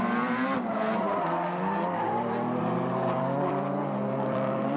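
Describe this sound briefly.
Several drift cars sliding together, their engines revving up and down again and again over squealing tyres.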